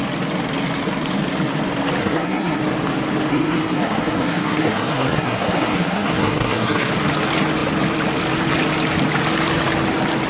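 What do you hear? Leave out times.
A small boat's motor running steadily with a low hum, mixed with water rushing and trickling along the hull as the boat moves slowly.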